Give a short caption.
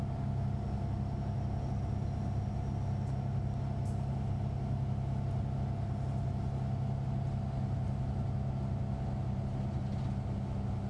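Van Hool AG300 bus with its DAF PR228S six-cylinder diesel engine running, heard as a steady low drone inside the passenger cabin.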